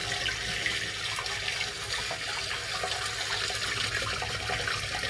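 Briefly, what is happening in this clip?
Sewage running steadily through a root-choked sewer pipe: the line has just been broken through and the backed-up sewage from the house is draining away.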